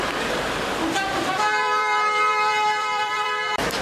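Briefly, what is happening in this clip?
Car horn.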